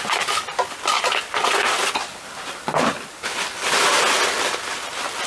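Plastic and cardboard packaging being handled and pulled apart: scattered rustling and clicks, a sharper knock about three seconds in, then a longer crinkling rustle.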